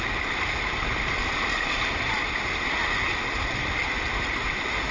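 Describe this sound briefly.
Steady rush of Klickitat River whitewater around an inflatable raft.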